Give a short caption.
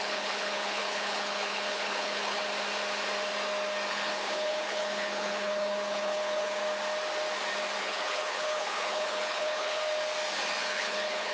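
Electric leaf blower running steadily at full speed, blowing air through a long foil-wrapped duct. It makes a constant high whine and a lower hum over the rush of air.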